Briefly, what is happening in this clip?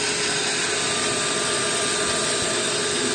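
Vacuum cleaner running steadily with a constant whine, drawing air through a LEGO four-cylinder overhead-cam vacuum engine whose plastic parts clatter and rub as it runs at about idle speed.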